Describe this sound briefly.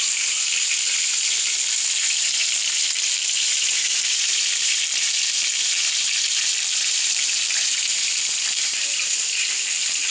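Chicken breasts sizzling in hot oil in a frying pan.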